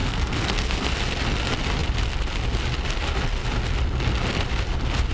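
Heavy rain beating on a car's roof and windshield, heard from inside the cabin while driving, over a steady low rumble of the car on the wet road.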